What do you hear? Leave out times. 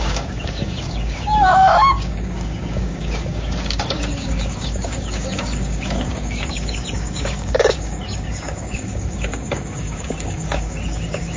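Three short pitched animal calls.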